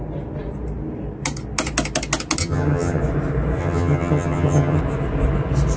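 Keys on a Huion shortcut keypad clicking in a quick run of about eight presses, followed from about three seconds in by a stylus scratching steadily across a pen display's screen as it draws.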